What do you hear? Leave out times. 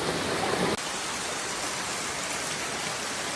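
Steady rush of heavy rain and muddy floodwater torrenting down a street.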